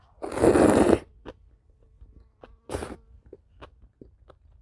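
A loud slurp of cheese-coated ramen noodles lasting about a second, then a second, shorter burst of air about three seconds in, and soft chewing and lip-smacking clicks.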